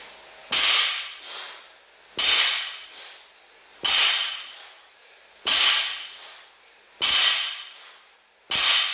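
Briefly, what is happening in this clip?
A 60 kg barbell loaded with rubber bumper plates is set down on a rubber floor mat at each rep of a fast deadlift set.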